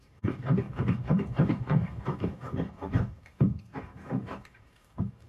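Rapid, repeated strokes of a hand tool shaving a wooden rib blank, about three a second, starting suddenly under half a second in: small trimming cuts to make the new rib fit.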